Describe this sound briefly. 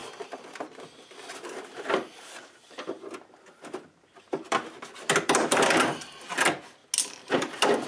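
Car fender liner being unfastened and worked out of the front wheel well.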